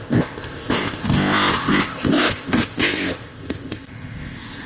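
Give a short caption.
Dirt bike engine revving as the rider works the throttle along a trail.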